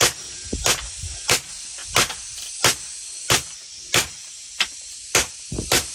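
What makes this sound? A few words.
bamboo chopping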